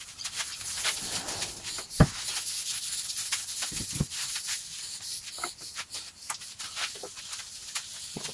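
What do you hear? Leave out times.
A hand and a rag rubbing finish into the surface of an end-grain wooden butcher block: soft scattered rubbing and small knocks.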